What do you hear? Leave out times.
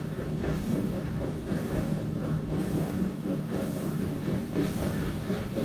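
Black Hills Central No. 110, a 2-6-6-2T Mallet steam locomotive, moving slowly close by with irregular exhaust chuffs and a steady hiss of steam.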